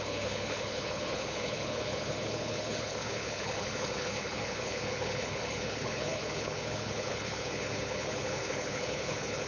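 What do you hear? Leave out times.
Large band sawmill running steadily with its blade cutting through a trembesi (rain tree) log, a continuous machine drone with a high tone that wavers slightly in pitch.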